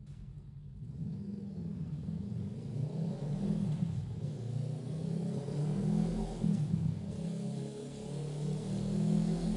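Honda CB500F's parallel-twin engine revving through a MIVV Suono slip-on exhaust, starting after a brief gap, its revs rising and falling with two louder swells in the second half.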